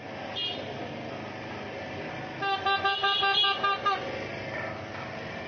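A horn sounds a held, pitched tone for about a second and a half in the middle, over a steady street-crowd hubbub.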